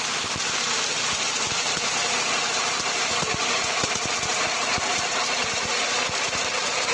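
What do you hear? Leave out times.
Mini tractor engine running steadily while driving a sugarcane de-trashing attachment, whose spinning drums strip dry leaves from the cane. A dense rattle and clatter of the machine sits over the steady engine note.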